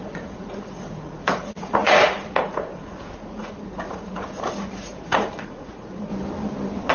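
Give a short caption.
Handling noise of a hard plastic tool case and its cardboard box.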